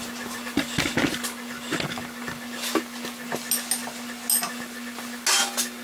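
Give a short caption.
Scattered clinks and knocks of metal tools and parts being handled at a workbench and vise.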